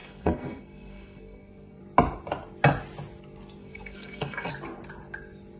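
A saucepan set down on a stone board with a few sharp knocks, then milk poured from a mug into the pan, splashing and frothing for about two seconds.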